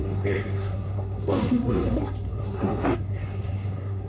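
Background noise of a chess playing hall: a steady low hum, with a short stretch of voice-like noise about one and a half seconds in and a sharp knock about three seconds in.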